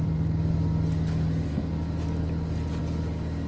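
Steady low electric hum of a preheating kitchen oven's motor, running without change; the oven is described as a bit noisy.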